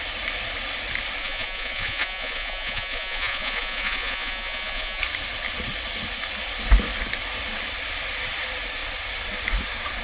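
Steady rush of white water pouring over a river weir and churning below it, a hissing roar with no letup. Two dull low thumps come about six and a half and nine and a half seconds in.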